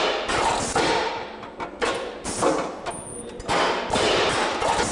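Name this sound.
machinery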